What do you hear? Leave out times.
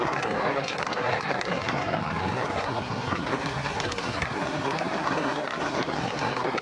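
Loud, steady wind noise buffeting the microphone of a phone carried on a moving motorcycle.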